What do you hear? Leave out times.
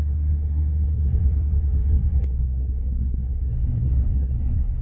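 Single-engine light airplane's piston engine and propeller droning steadily, heard inside the cockpit.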